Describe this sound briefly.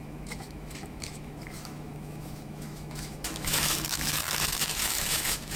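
Kitchen prep of a nut filling.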